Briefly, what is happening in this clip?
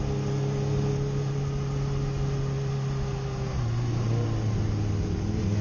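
Kawasaki sportbike's inline-four engine running at steady revs under heavy wind rush on the microphone.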